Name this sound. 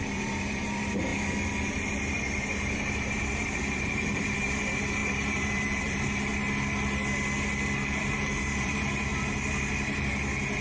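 boat engine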